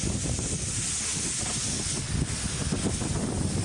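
Narrow-gauge saddle-tank steam locomotive running slowly with a steady hiss of steam escaping low at its front, under a low rumble of wind on the microphone.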